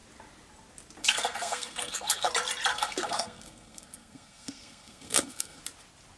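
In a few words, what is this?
knife chopping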